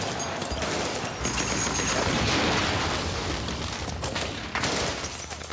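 Film battle sound: rapid automatic gunfire with an explosion swelling about one and a half to two and a half seconds in. It is followed by separate sharp shots near the end.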